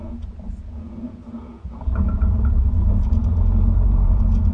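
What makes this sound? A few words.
splash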